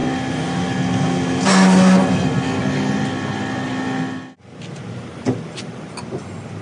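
Pressure washer motor running with a steady hum and a short loud burst about one and a half seconds in. Past halfway the sound cuts off abruptly, leaving a quieter background with a few light clicks.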